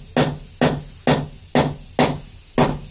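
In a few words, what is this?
hammer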